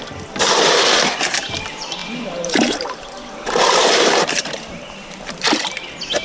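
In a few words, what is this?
canoe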